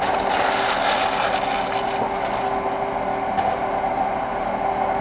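Paper rustling for about two and a half seconds as a fast-food fry carton and its paper bag are handled and set down, over a steady low hum of machinery.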